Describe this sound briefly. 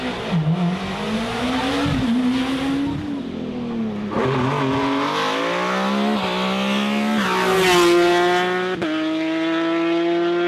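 Rally cars at full throttle, one after another: each engine's revs climb hard through a gear and drop back at every upshift.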